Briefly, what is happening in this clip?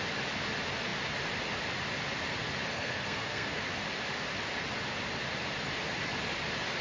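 Heavy downpour: rain falling hard and steadily, an even, unbroken hiss.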